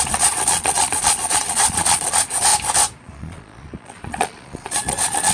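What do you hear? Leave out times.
Raw sweet potato being shredded on a stainless steel box grater.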